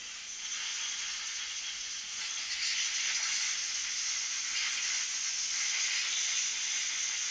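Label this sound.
air hiss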